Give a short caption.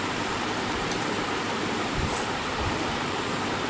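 Chopped onion and green chillies sizzling in hot oil in a metal wok: a steady frying hiss, with a few faint knocks.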